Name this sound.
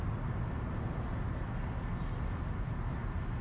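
crossing bell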